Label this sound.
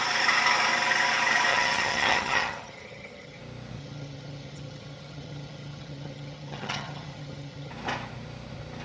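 reciprocating saw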